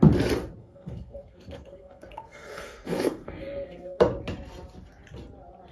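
Hands eating pakhala (rice in water) from stainless-steel dishes: wet squelching of fingers in watery rice and clinks of steel bowls and plates. There is a loud sudden sound just after the start, a softer one around three seconds, and a sharp knock a little after four seconds in.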